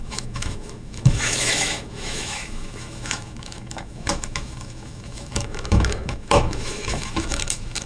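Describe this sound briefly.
LEGO 1x6 plates being handled and snapped together: sharp plastic clicks at irregular intervals, mixed with short scraping rustles as the plates slide against each other.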